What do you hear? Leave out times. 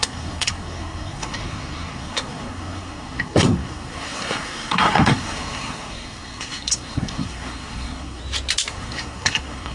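Scattered clicks, taps and short clatters of clamps and wooden knife-handle scales being handled and set down on a workbench, with a couple of busier bursts of clatter. A low steady hum runs underneath.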